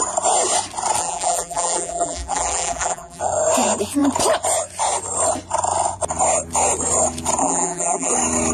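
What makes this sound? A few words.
growling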